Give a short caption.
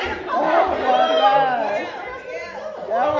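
Speech only: people talking in a large hall, with more than one voice.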